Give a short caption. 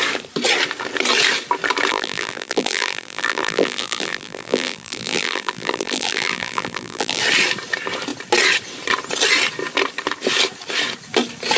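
A metal ladle scraping and clinking against a metal wok in quick, irregular strokes as sugar-coated fried taro strips are stirred and tossed, the stiff strips rattling against the pan and each other.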